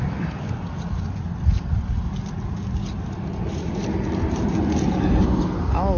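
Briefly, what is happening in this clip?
Steady low wind rumble on the microphone.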